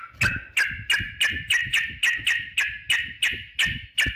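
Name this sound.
bulbul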